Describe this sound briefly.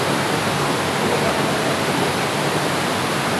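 Steady rushing of flowing water, like a river running over rocks, holding at an even level throughout.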